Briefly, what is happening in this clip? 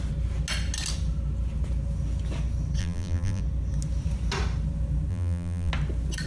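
Metal tools and a metal stirrup being handled on a workbench and in a bench vise.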